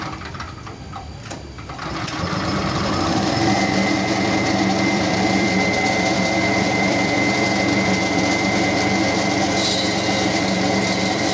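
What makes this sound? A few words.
concrete cutter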